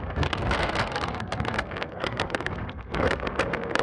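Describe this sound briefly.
Category 4 hurricane winds buffeting the microphone in loud, continuous gusts, with driving rain in the roar.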